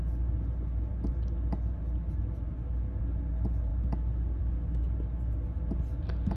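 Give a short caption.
Irregular computer mouse clicks, a dozen or so scattered unevenly, as the mouse paints with a brush tool, over a steady low hum.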